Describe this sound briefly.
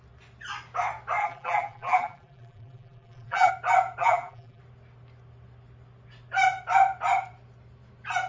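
A small terrier puppy giving short, pitched vocal calls in quick runs: five calls.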